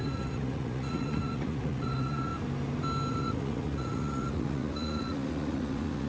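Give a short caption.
Heavy diesel earthmoving machinery running steadily.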